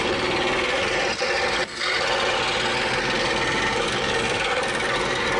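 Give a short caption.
Excalibur scroll saw running and cutting a cherry block, its blade reciprocating through the wood in a bevel cut with the blade tilted about 12.5 degrees. The noise is steady.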